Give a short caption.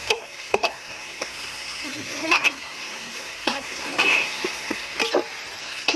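Raw chicken pieces sizzling in hot ghee and onion masala in a large aluminium pot, a steady hiss.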